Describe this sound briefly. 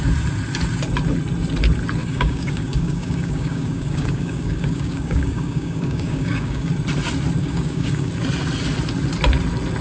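Sausages and chopped vegetables sizzling in a frying pan as they are stirred with chopsticks.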